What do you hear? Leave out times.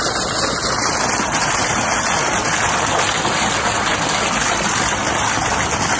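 Water fountain running: a steady, even splashing of falling water.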